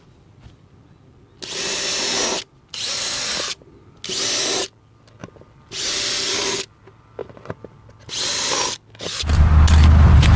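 Cordless drill run in five short bursts of about a second each, boring into a rubber car tyre. Near the end, a run of sharp knocks over a low rumble.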